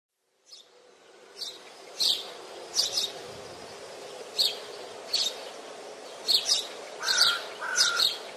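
Birds chirping: about a dozen short, high chirps at irregular intervals, with two lower whistled notes near the end, over a faint steady background hiss. The sound fades in and then cuts off abruptly.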